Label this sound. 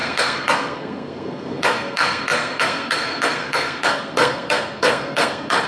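hammer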